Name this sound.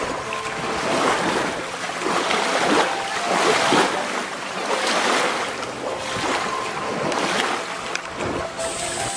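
waves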